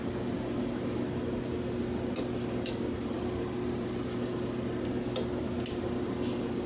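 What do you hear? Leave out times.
Clicking of the switching relays in an Arduino-driven sequencer for a vintage Otis elevator floor indicator.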